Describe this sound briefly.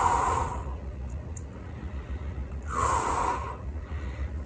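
A person breathing heavily close to the microphone.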